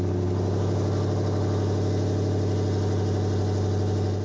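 Dodge Charger's engine idling loudly and steadily through Hellcat-style headers and downpipe with a gutted catalytic converter, a deep, even exhaust pulse.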